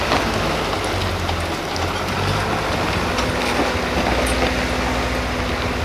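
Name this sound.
tractor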